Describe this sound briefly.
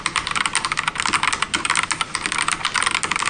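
Typing on an Akko 3068B Silent 65% mechanical keyboard with Akko Jelly Pink linear switches and PBT dye-sub keycaps.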